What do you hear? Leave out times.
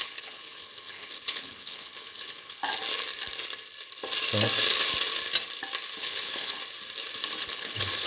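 Sliced shallots sizzling in hot oil in a stainless steel pan as they are stirred and sautéed.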